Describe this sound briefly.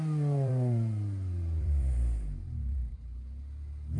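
Honda Civic's D15B7 four-cylinder revved in the driveway through an aftermarket D-series header, a test pipe with no catalytic converter, and a Yonaka catback exhaust.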